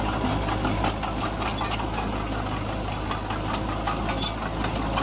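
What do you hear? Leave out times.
Komatsu D20P bulldozer's diesel engine running low and steady.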